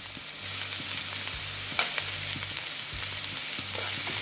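Vegetables sizzling as they are stir-fried in a pan, with a few sharp clicks of the stirring utensil against the pan.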